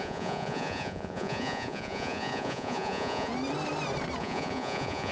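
Rally car engine heard from inside the cabin, revving hard and rising in pitch, then dropping back again and again as the gears change at speed on a gravel stage. A few sharp knocks sound from the rough ground under the car.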